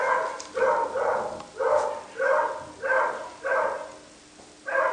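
Beagle puppy barking in a string of about ten high yaps, roughly two a second, with a short pause about three and a half seconds in.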